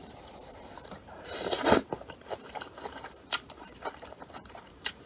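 A person eating jjolmyeon noodles: one loud slurp a little under two seconds in, then chewing with small mouth clicks.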